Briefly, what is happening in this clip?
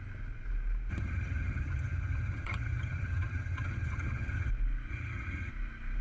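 Polaris 335 ATV's single-cylinder four-stroke engine running as the quad is ridden over rough ground.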